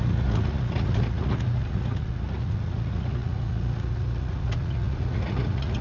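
Small off-road vehicle engine running at a steady, even pitch, with a few light clicks and rattles over it.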